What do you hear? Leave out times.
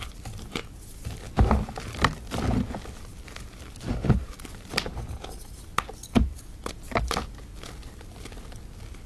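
Dried Ader gym chalk hearts, made of only chalk and water, being crushed and crumbled.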